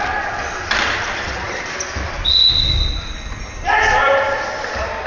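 Wheelchair basketball in a large hall: a basketball bouncing on the court and players calling out. About halfway through, a referee's whistle blows once, steadily for about a second, stopping play.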